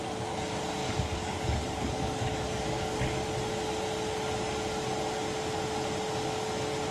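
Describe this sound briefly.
Rowenta vacuum cleaner running steadily with a constant motor hum and rush of air.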